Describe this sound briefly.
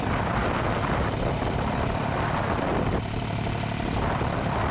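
Fishing boat's engine running steadily with a low hum.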